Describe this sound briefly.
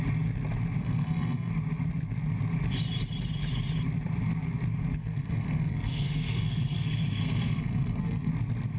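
Wind rushing over a handlebar-mounted GoPro Hero 3+ at racing speed, a steady low rumble mixed with road and tyre noise from road bikes in a pack. Over it come a few short stretches of higher-pitched buzzing ticking, typical of bicycle freewheels clicking as riders coast.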